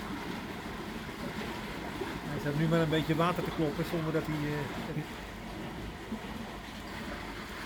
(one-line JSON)
{"title": "het malen aan de polderzijde", "date": "2011-07-09 16:20:00", "description": "geluid van het scheprad\nsound of the scoop rad", "latitude": "52.15", "longitude": "4.44", "altitude": "1", "timezone": "Europe/Amsterdam"}